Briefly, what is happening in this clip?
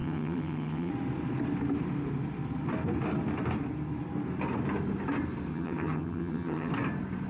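Kato HD512 crawler excavator's diesel engine running steadily under load while digging, with frequent sharp clanks and knocks from the working machine.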